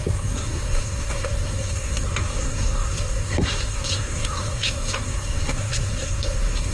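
Hands squeezing and shaping a moist egg, potato and ham patty mixture in a bowl: soft scattered squelches and clicks, one a little louder about three and a half seconds in, over a low steady hum.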